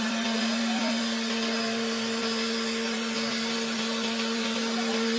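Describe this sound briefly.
CNC milling machine's spindle running with a steady hum while its cutter mills along the edge of a wooden board, with a steady rush of cutting noise.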